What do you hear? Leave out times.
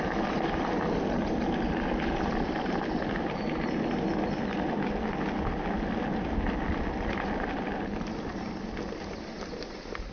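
Electric mountain bike rolling along a dirt forest track: steady tyre rumble and rattle from the bike.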